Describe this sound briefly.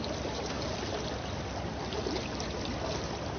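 Steady rushing, splashing water from a container ship's bow wave and wash.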